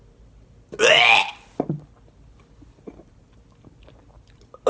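A man chewing a mouthful of raw cactus and struggling to swallow it. A loud, strained vocal sound with wavering pitch comes about a second in, and a second loud, breathy vocal sound comes near the end.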